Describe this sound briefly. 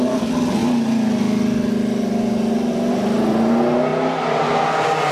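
Aprilia MotoGP racing motorcycle's V4 engine running and being revved, its pitch dropping and climbing again a couple of times, with abrupt jumps where clips are joined.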